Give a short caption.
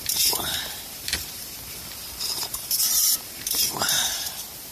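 A person slurping sips of hot water from a cup: several short, hissing draws of air at the lips, with quiet breathy sounds between them.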